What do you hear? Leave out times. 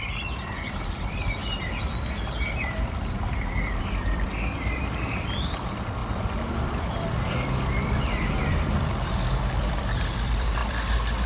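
Model British Rail Class 50 locomotive 50035 running on an outdoor garden railway with a steady low rumble.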